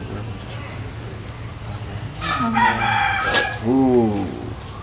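A rooster crowing once, a call that rises, holds and then falls away, starting about halfway in. A single sharp click sounds in the middle of the crow.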